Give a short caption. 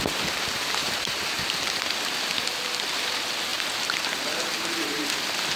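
Steady rain, with irregular sharp taps and drips of drops landing close by.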